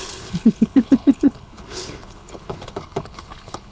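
A man biting into and chewing a toast sandwich with egg and crispy smoked tofu, with faint crunching clicks throughout. About a second in comes a quick muffled chuckle with his mouth full.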